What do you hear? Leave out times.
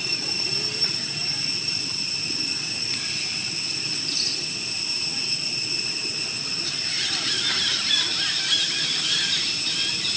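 Outdoor forest ambience: a steady high-pitched whine over a low rumble.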